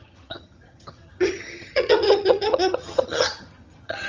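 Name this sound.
hiccup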